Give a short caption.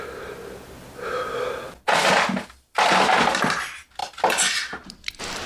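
Leftover food scraped out of a bowl into a plastic-lined trash can.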